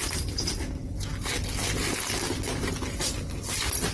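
Secondhand handbags being pulled and shifted by hand in a heap, with plastic sacking around it: irregular rustling and scraping, broken by short clicks.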